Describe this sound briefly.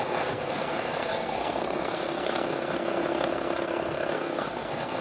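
BMW N57 3.0-litre diesel engine idling, recorded up close at the front of the engine, with a periodic clacking rattle in its running that the mechanic judges to be a stretched timing chain.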